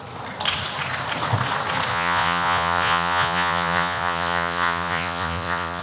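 A large seated audience of parliament members applauding, many hands clapping together, beginning about half a second in.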